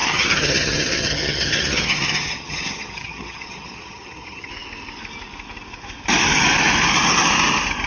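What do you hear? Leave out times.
Massey Ferguson 240 tractor's three-cylinder diesel running under load as it drives a front-mounted reaper through standing wheat, with a steady mechanical clatter.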